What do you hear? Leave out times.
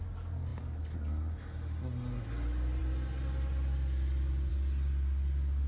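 A motor vehicle's engine running with a steady low rumble, its pitch shifting a couple of times.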